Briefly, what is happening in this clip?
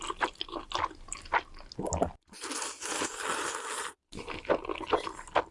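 Close-miked eating of black bean noodles (jjajangmyeon): slurping and chewing with crunching bites and wet mouth clicks, broken by a few short silent gaps.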